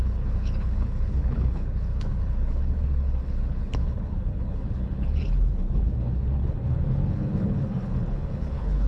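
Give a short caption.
Semi-truck heard from inside the cab: a steady low engine and road rumble, with a few sharp clicks scattered through.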